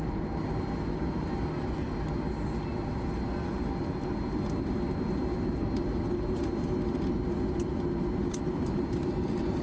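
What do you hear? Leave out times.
Inside the cabin of a Boeing 737-800 taxiing, its CFM56-7B engines at idle: a steady low rumble with a constant hum and a thin high whine.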